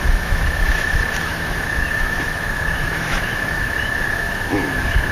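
A steady, high-pitched trill from a calling animal, unbroken for the whole time, with a few faint short chirps above it and some low thumps.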